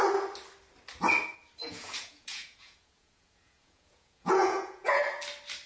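Basset hound barking: a loud bark followed by a few shorter, quieter ones, then after a pause of about two seconds two more loud barks and a faint one.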